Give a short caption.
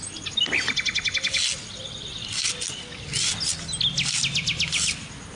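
Small birds chirping and trilling on and off.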